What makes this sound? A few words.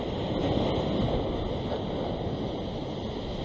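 ocean waves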